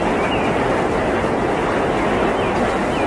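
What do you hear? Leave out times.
Steady rushing water in a sea otter pool, with a few short, high chirps scattered through it.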